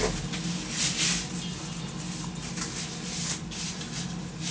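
Kitchen handling noises: a knock right at the start, then several brief rustles, over a low steady hum.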